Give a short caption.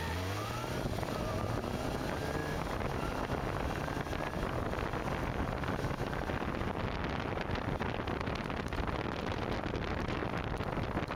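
Kawasaki Zephyr 550's air-cooled inline-four engine revving up as the bike accelerates.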